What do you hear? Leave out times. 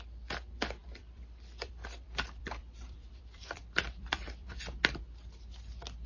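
A deck of tarot cards being shuffled by hand.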